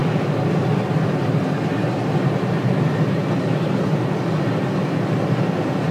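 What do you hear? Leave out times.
Tractor engine running steadily, heard from inside the cab as a constant low drone.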